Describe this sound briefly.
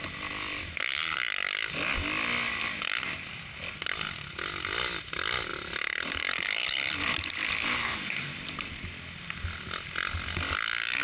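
2012 Kawasaki KX450F's single-cylinder four-stroke engine revving up and backing off again and again while ridden hard, with wind rushing over the camera microphone.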